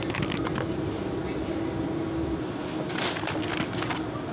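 Plastic food packs crackling and clicking as they are handled and picked off a chilled shelf, with the sharpest click about three seconds in. A steady hum from the refrigerated display cases runs underneath.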